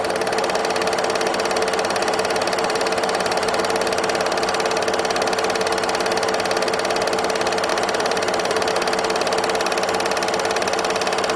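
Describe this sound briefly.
8mm film projector running steadily: a constant mechanical whir with a fixed hum.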